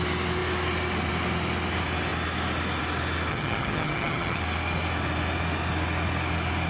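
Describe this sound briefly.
Massey Ferguson 375 tractor's four-cylinder diesel engine running loudly at a steady, even speed.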